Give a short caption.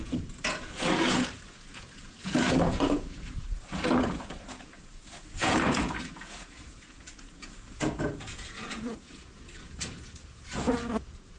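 A fly buzzing close to the microphone, swelling and fading as it passes several times.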